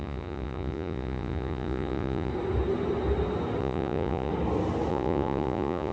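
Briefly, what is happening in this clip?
JR Kyushu 787-series electric express train pulling out of the station. A steady hum while it stands.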